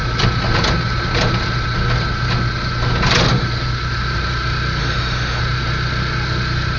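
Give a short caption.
A vehicle running steadily along the road, heard from inside the cabin, with a low engine-and-road drone and a steady thin whine.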